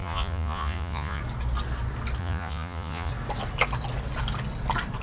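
German Shepherd lapping from a steel bowl: faint wet lapping and small clicks over a low steady hum, with a sharper click near the end.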